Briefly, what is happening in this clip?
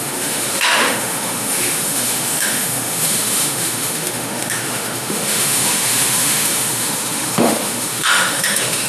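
Sausages and an egg patty with shredded vegetables sizzling on a flat-top griddle, with metal spatulas scraping and tapping the griddle surface many times.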